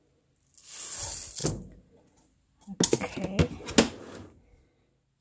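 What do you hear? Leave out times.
Scattered taps, scrapes and knocks from a plastic rice paddle and the rice cooker's inner pot being handled.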